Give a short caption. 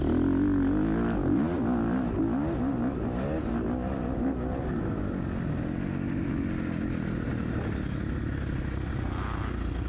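A small engine running continuously at high speed, its pitch rising and falling again and again as the throttle changes.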